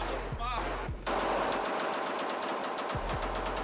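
Rapid automatic gunfire: a sustained, even stream of shots at about eight a second, breaking in suddenly about a second in and running on.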